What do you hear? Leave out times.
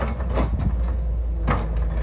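Crawler excavator's diesel engine running steadily, with scattered clanks and scrapes as the steel bucket digs into dry soil.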